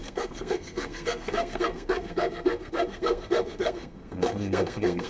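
Hand fret saw with a thin blade cutting a thin wooden board in quick, even up-and-down strokes, about four a second, the blade rasping through the wood.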